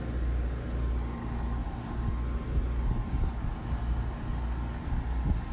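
Steady low engine hum with a faint steady high tone above it.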